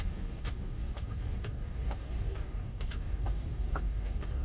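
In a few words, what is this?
clicks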